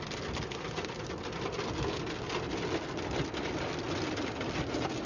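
Hail and heavy rain pelting a pickup truck, heard from inside the cab: a dense, steady clatter of many small hits on the roof and windshield, the hailstones getting bigger and more numerous.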